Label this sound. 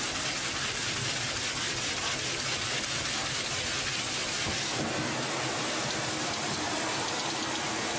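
tap water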